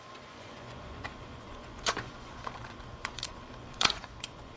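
Hard plastic blister packaging crackling and snapping as it is pried and torn open, a few sharp clicks spread through, the loudest about four seconds in.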